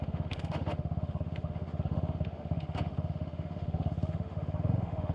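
Single-cylinder motorcycle engine running steadily at low revs with an even beat, and a few sharp clicks over it.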